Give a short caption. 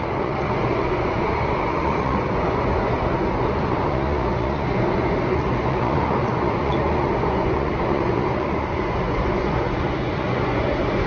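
Alstom Metropolis C830C metro train running at speed through a tunnel, heard from inside the front car: a steady rumble of wheels on rail with a low hum.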